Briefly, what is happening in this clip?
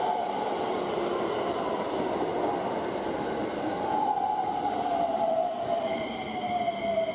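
Keikyu electric trains running.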